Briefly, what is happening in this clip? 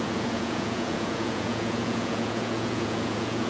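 R160-series New York subway train standing at the platform, its air-conditioning and onboard equipment running as a steady low hum over a loud, even hiss.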